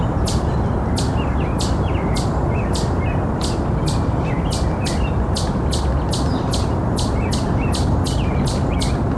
Area around Blackwell Forest Preserve
Birds, fisherman, wind, water